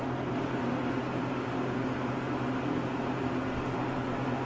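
Steady hum inside a Thyssenkrupp elevator cab: a constant low tone under an even rush of machine and ventilation noise.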